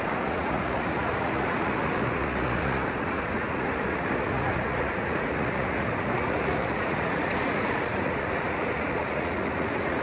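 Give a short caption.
Muddy floodwater rushing past in a fast, turbulent torrent: a steady, unbroken noise of churning water.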